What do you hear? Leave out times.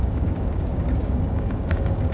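Semi-truck on the move: a steady low rumble of engine and road noise, with scattered light clicks and rattles over it.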